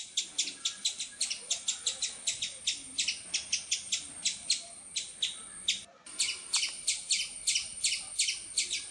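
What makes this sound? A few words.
bird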